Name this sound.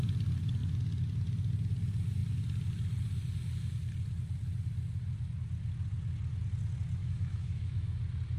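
propeller plane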